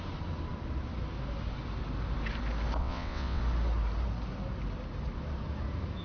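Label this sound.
traffic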